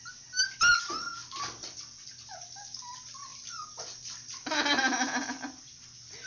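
Border Collie puppy whimpering in a string of short, falling whines, with one louder, longer cry about five seconds in, while water sprays from a handheld shower head. Two sharp knocks sound near the start.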